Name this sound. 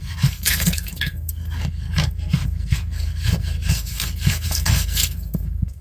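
digging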